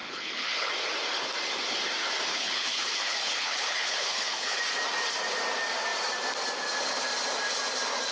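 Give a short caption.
Airbus A320's IAE V2500 turbofan engines at approach power as the airliner passes low on final approach, gear down.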